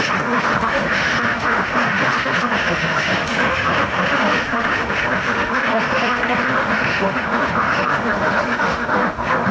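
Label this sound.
duck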